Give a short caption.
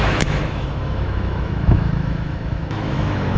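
A motor vehicle's engine running steadily.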